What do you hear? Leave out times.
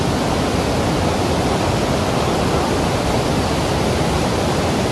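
Waterfall rushing: an even, unbroken water noise at a constant level.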